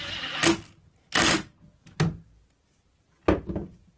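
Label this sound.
cordless drill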